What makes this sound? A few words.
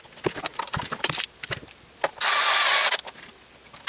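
electric screwdriver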